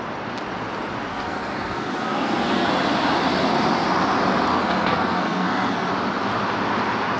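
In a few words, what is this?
road traffic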